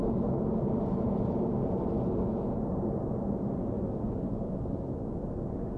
Düsseldorf, Airport, starting field
At the airport close to the starting field. Tghe sound of the starting and lift off of a plane in the afternoon.
soundmap nrw - social ambiences and topographic field recordings